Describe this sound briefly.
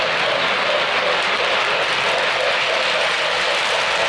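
O-gauge model trains running on Lionel Fastrack: a steady rushing rumble of wheels and motors on the hollow plastic track, with no change in level.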